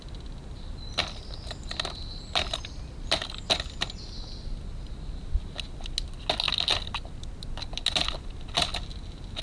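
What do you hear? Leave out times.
Carrion crow pecking and hammering at walnut shells on a feeding tray.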